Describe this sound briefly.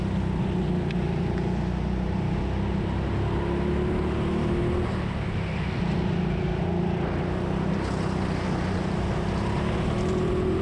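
Go-kart engine heard from on board, running hard with its pitch rising and falling as the kart brakes and accelerates through the corners.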